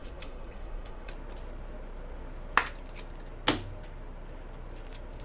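Trading cards being slipped into plastic sleeves and top loaders: faint clicks and rustles of plastic and card, with two sharper taps about two and a half and three and a half seconds in.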